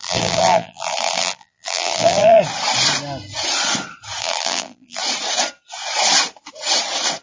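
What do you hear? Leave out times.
Two-man hand saw cutting through the base of a standing tree trunk, pulled back and forth by two men.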